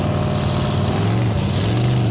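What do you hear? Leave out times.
Pickup truck engine running hard, its pitch holding steady.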